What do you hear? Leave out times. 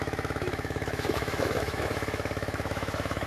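A small engine running steadily at a constant speed, a continuous hum with several steady tones.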